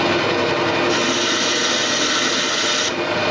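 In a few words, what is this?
metal lathe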